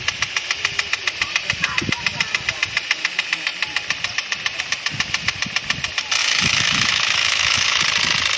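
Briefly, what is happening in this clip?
Rain-gun sprinkler throwing its water jet, the spray coming in rapid even pulses.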